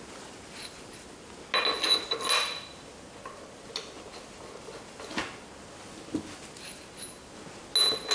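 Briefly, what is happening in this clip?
A hammer striking a brass drift to drive a tapered roller bearing down onto a cast-iron chuck hub.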